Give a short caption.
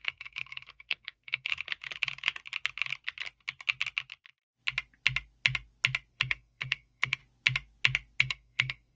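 Monsgeek ICE75 gasket-mount mechanical keyboard with Akko V3 Crystal Pro linear switches and PC keycaps, typed on fast and continuously with a clacky sound.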